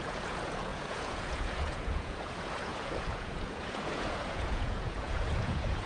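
Steady rush of water, with wind buffeting the microphone in uneven low rumbles.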